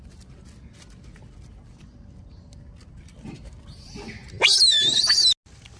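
A macaque's shrill, wavering squeal lasting about a second, starting about four and a half seconds in and cutting off abruptly.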